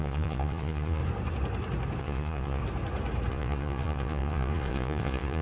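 French AuF1 155 mm self-propelled howitzer on an AMX-30 tracked chassis driving slowly past: a steady, heavy low engine rumble with the clatter of its steel tracks.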